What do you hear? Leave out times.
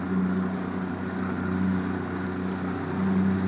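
Boat motor running steadily under way, with water and wind rushing around the hull.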